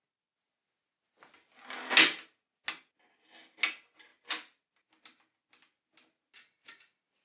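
Metal clinks and knocks as a steel bottom bracket tool is pushed into a bicycle frame's bottom bracket shell and its parts are fitted together. One loud clunk about one and a half seconds in, then a run of lighter metallic clicks.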